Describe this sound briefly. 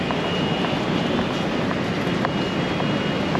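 Busy city street ambience.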